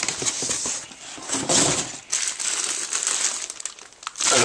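Crumpled packing paper rustling and crinkling in a cardboard box as hands dig through it, in uneven bursts with short pauses.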